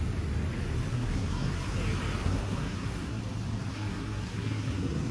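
Steady low rumble of city road traffic, with cars and motorbikes passing close by.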